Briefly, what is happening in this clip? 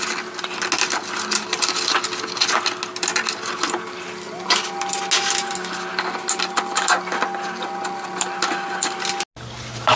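Many light clicks and taps from hands working inside a plastic disco-ball light housing among its circuit boards and wires.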